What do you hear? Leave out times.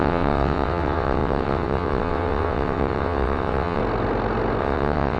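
SAM light aircraft's Rotax 912 flat-four engine and propeller running steadily at taxi power.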